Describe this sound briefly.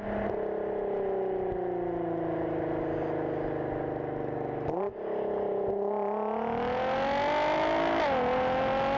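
Nissan GT-R R35's twin-turbo V6 heard from inside the cabin, driven hard.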